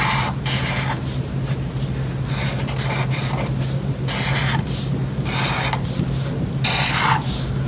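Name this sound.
marker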